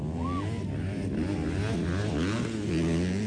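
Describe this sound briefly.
Several motocross bikes racing, their engines revving up and falling back again and again as they work the track, with the sound swelling and fading as they pass.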